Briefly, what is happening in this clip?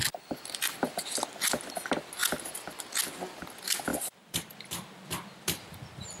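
Knife cutting a wooden stake by hand.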